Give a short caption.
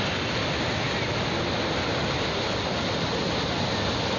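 Floodwater rushing through river rapids: a steady, loud rush of churning, fast-flowing water in a river in spate.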